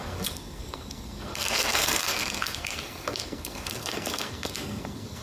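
Paper burger wrapper crinkling as it is handled. The crinkling is loudest for about a second starting around one and a half seconds in, then goes on as small scattered rustles and clicks.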